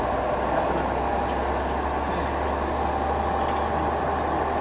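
Insect chirping outdoors: a short high-pitched pulse repeating evenly about three times a second over a steady faint drone.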